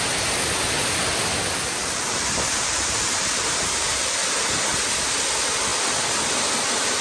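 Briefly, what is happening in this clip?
Tall mountain waterfall, Mystic Falls, cascading over rock in two strands: a steady, even rush of falling water.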